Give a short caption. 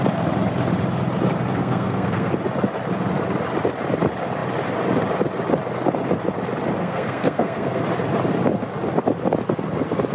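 A vehicle driving: steady engine and road noise heard from on board, with wind on the microphone.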